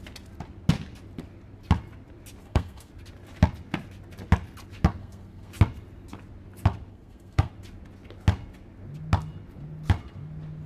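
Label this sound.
basketball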